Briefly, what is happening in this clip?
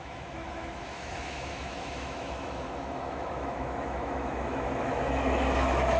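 A diesel multiple-unit passenger train approaching along the seawall line.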